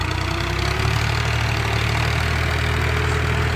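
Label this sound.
tractor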